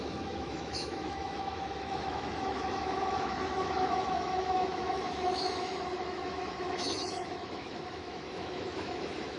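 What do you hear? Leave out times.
Freight cars of a Canadian Pacific train, mainly tank cars and covered hoppers, rolling past with a steady rumble of wheels on rail.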